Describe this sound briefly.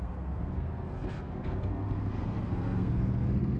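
Car V8 engine pulling away at low speed across a car park.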